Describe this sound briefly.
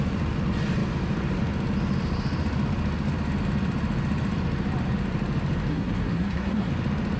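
Go-kart engine running hard, heard from on board the kart.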